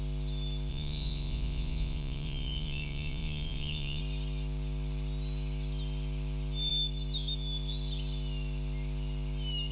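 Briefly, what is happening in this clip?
Background nature ambience.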